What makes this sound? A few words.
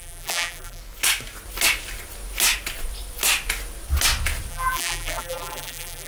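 meat slapping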